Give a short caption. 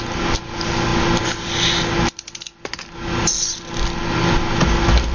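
Handling and rustling of a small squeezable plastic drink bottle as it is worked open, heard over a loud steady hum and hiss from a noisy computer microphone.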